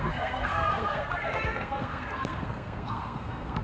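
Several voices shouting across an outdoor football pitch over a low rumble of wind and background noise, with a single sharp knock about two seconds in.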